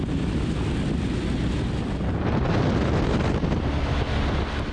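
Loud wind rush buffeting the microphone of a camera mounted on a BMW GS adventure motorcycle riding at speed in heavy rain. The noise fades out near the end.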